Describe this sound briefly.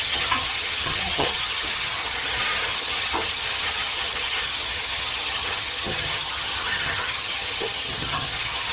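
Cubed chicken sizzling as it sautés in hot oil in a pot.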